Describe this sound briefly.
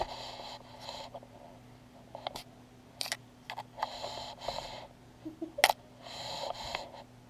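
Close handling noise on a GoPro action camera as a kitten paws and rubs against it on a fleece blanket.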